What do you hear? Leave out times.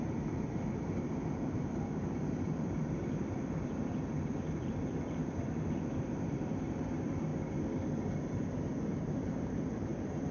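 Nilgiri Mountain Railway steam locomotive moving slowly along the platform to couple up with its coaches: a steady, dense rumble and hiss.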